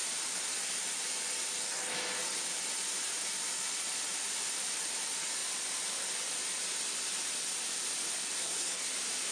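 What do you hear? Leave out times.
Steady furniture-factory machinery noise.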